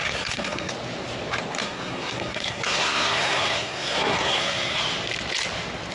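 Crinkling and crackling of a small coffee packet being handled and opened, a string of sharp little clicks. About two and a half seconds in comes a short rush of noise as the coffee is tipped into the pot.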